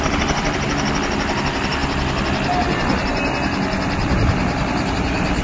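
Light two-bladed helicopter running on the ground with its main rotor turning: a steady engine and rotor noise with a rapid, even chop from the blades.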